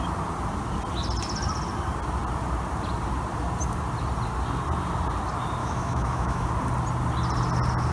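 Steady low rumble of street traffic with a low hum that grows toward the end. A small bird gives a high, rapid trill about a second in and again near the end, with a few faint chirps between.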